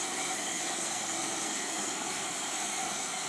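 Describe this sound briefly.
Homemade bandsaw mill running steadily: its air-cooled small engine runs under load as the band blade cuts along a log, throwing sawdust.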